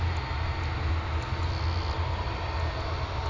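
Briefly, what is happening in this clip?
Boeing 777-200's twin turbofan engines running at low taxi power as the airliner rolls slowly along the runway.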